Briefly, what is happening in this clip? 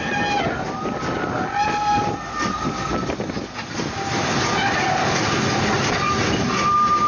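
Narrow-gauge saddle-tank steam locomotive working a train of carriages away.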